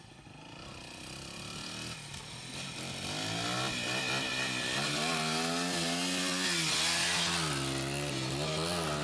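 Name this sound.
dirt bike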